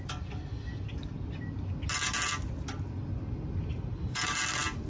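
Flux-core wire-feed welder striking two short tack welds on steel exhaust pipe, each a crackling buzz about half a second long, about two seconds and four seconds in.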